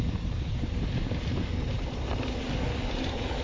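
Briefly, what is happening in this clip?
Wind rushing over the camera microphone while a YT Capra mountain bike rolls fast down a dirt trail, tyres rumbling on the dirt and the bike rattling and clicking over bumps.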